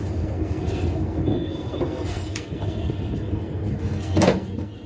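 Busy indoor ambience of a cake shop: a steady low rumble with a murmur of background noise, and one short loud clatter about four seconds in.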